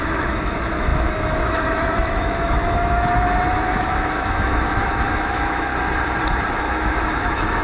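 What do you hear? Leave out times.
Racing kart engine running hard at speed, with wind rush on the onboard microphone; its pitch climbs slowly as the kart accelerates along the track.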